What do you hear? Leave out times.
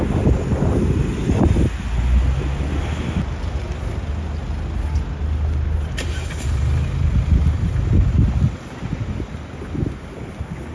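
Wind buffeting the microphone in irregular gusts over city street traffic.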